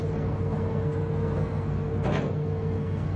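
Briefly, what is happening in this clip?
Amphibious excavator's diesel engine and hydraulics running steadily under load, with a constant low rumble and a steady whine as the boom swings and the bucket digs.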